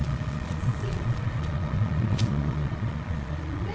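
A steady low rumble, swelling a little around the middle, with one sharp click about two and a half seconds in.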